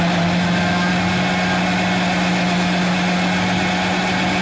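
Electric blender motor running steadily at full speed, blending herbs, green chillies and yogurt into a green paste in its plastic jar. A loud, constant motor sound.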